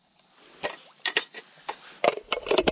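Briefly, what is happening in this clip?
Camping gear being handled and set up: rustling of a bag and fabric, clicks, clatters and scrapes as an aluminium roll-top table is unfolded and set down on gravel. The noises come in many short, irregular bursts.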